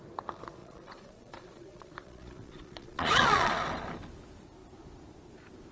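The quadcopter's small electric motors whirring briefly about three seconds in, their pitch falling as they spin down. A few faint clicks come before.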